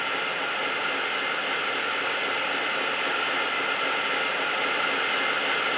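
Model Class 56 diesel locomotive's DCC sound file, played through an EM1 speaker, idling with a steady hissing engine note that grows slightly louder.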